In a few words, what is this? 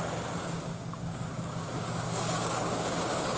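waves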